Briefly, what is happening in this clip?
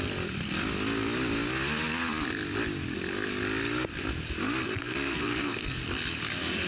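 Race ATV (quad) engine revving up and down again and again as it is ridden over rough ground.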